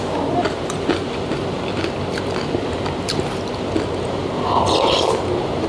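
Close-up eating sounds of a person having soup with a spoon: quiet chewing and small clicks, then a short slurp about five seconds in.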